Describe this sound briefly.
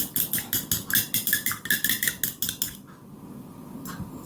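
A long metal spoon stirs milk into butterfly pea flower tea in a stemmed drinking glass.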